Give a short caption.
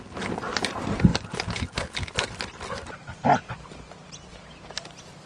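A dog moving close to the microphone.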